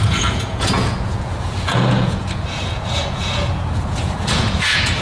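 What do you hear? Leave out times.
Ford Super Duty rear wheel hub being slid onto the axle spindle: metal sliding and scraping with a few clunks.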